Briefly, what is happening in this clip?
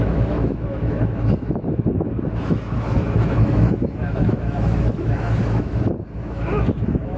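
Wind buffeting the microphone.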